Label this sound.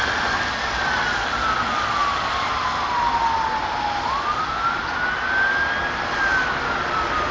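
police siren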